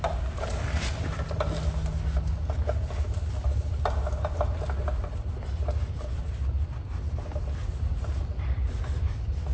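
Microfiber towel rubbing over a car wheel, wiping off flashed ceramic coating, with scattered light scuffs and ticks over a steady low hum.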